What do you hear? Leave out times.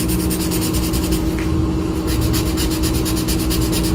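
Black Sharpie felt-tip marker colouring on paper: faint, quick back-and-forth scratchy strokes filling in a shape, over a low steady hum.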